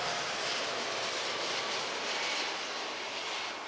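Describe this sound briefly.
Boeing 747-400F cargo jet on landing approach, its four jet engines making a dense rumble with high whining tones that slide down in pitch as it flies past.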